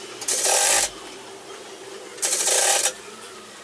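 Industrial straight-stitch sewing machine running in two short bursts of about half a second each, stitching the edge of a fabric cuff.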